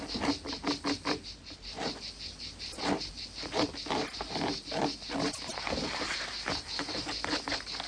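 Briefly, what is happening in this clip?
Steady high-pitched insect chirring with many irregular clicks.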